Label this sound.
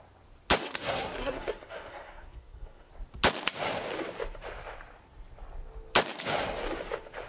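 rifle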